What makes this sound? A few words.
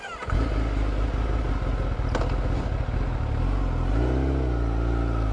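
vehicle engine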